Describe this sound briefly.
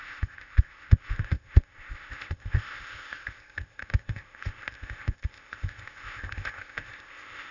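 Downhill mountain bike riding over a rocky trail: wind buffeting the helmet-mounted camera's microphone as a steady rumble, with constant rattles and knocks from the bike clattering over stones.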